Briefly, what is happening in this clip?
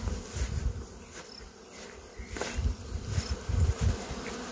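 Steady hum of a great many honeybees flying around the hive entrances of a migratory beehive truck.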